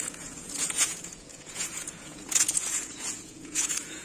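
Footsteps crunching on dry leaves and cut twigs, a few irregular steps.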